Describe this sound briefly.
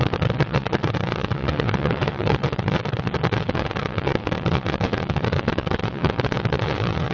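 Fireworks display.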